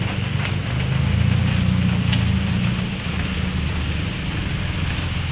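A car engine running close by, its low rumble swelling and then easing off about halfway through, over the steady hiss of light rain.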